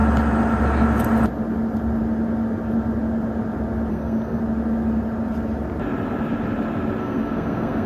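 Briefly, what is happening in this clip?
Steady low hum of a running computer.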